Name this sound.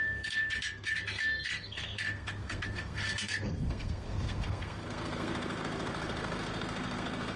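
engine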